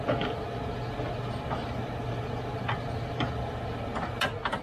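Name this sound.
car parts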